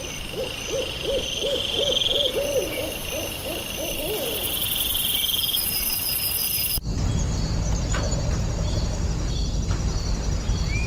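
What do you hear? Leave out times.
Crickets and other insects chirping in steady pulses, played back at double speed.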